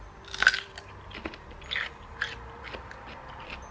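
A raw red radish bitten with one loud crunch about half a second in, then chewed with smaller crunches.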